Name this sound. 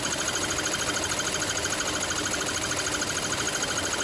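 needle loom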